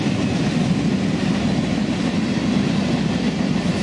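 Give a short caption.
BNSF freight train rolling past: a steady rumble of steel wheels on the rails as the cars go by.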